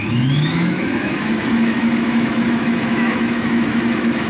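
Electric stand mixer turned up to its highest speed. Its motor whine rises over the first second or so, then holds steady as the wire whisk beats sponge-cake batter.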